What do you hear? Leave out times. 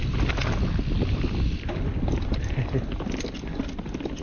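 Mountain bike riding fast down a dirt trail, heard from the rider's camera: wind rushing over the microphone, tyres rolling, and frequent knocks and rattles from the bike over bumps.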